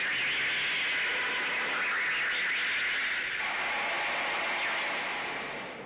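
Steady hissing noise with no clear pitch or rhythm, strongest in the upper-middle range. Its character shifts about three seconds in, and it drops away abruptly at the end.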